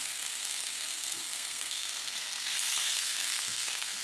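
Barramundi fillets sizzling skin side down in hot oil on a griddle pan: a steady frying hiss with a few faint pops.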